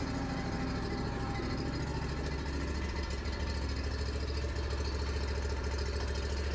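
Engine of a Toro stand-on mower running steadily with a deep, even hum while the mower is driven onto the truck, the low hum growing a little stronger about three seconds in.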